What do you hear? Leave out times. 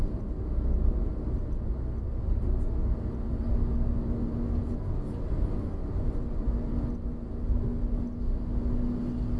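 Yutong Nova coach driving, heard from inside the cabin: a steady low rumble of engine and road, with an engine tone that climbs slowly as the coach gathers speed.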